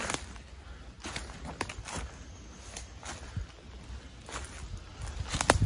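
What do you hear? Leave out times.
Footsteps crunching and rustling through dry fallen leaves in an uneven walking rhythm.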